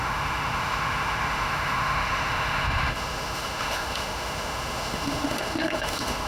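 A faint steady hum with hiss that cuts off about halfway through, then a few light clicks near the end as hands rummage through a clay pot of eggs, the eggshells knocking together.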